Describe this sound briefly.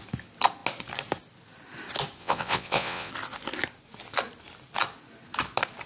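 Slime being squished, stretched and folded by hand in a plastic tub, giving off irregular sticky clicks and pops.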